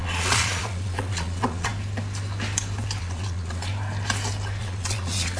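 Close-up eating sounds: a loud wet bite and slurp about half a second in, then chewing and wet mouth clicks and smacks on braised pork skin, with the sticky meat pulled apart by hand. A steady low hum runs underneath.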